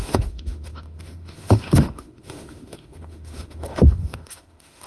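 Comics and magazines being flipped forward in a cardboard box: a handful of soft paper slaps and knocks with light rustling, the loudest about four seconds in.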